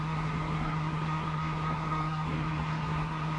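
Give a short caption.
Bell 47 helicopter's piston engine and rotor heard from inside the open bubble cockpit in steady cruising flight: a loud, even drone with a constant low hum and a fainter high tone that hold the same pitch throughout.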